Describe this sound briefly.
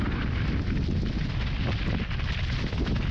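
Loud, steady wind rumble buffeting the camera microphone during a fast mountain-bike descent.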